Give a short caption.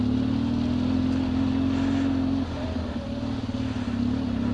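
Yamaha XTZ 750 Super Ténéré's parallel-twin engine running at steady low revs.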